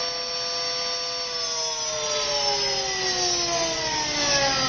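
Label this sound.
electric motor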